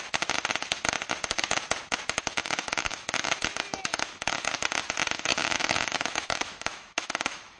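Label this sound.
firecracker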